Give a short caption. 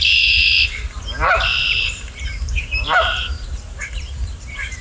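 Geese honking: a dozen or so separate calls spaced irregularly, some dropping sharply in pitch.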